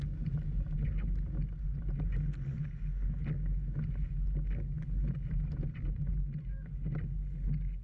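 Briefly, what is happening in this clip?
Suzuki Vitara 4x4 driving off-road on a dirt track, the engine and tyres running in a steady low rumble.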